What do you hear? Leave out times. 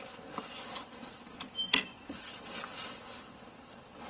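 Canvas Bimini top being folded and handled: irregular fabric rustling and rubbing.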